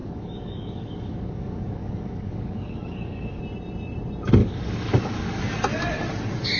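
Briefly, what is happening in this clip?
Low, steady rumble of street traffic heard muffled from inside a car.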